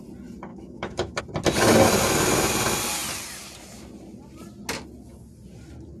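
A few quick clicks, then a cordless power driver runs for about two seconds and fades, taking out a sunroof-frame mounting fastener; a single sharp click follows a few seconds later.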